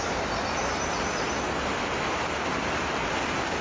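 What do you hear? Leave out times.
Shallow river flowing over a stony bed: a steady rushing hiss.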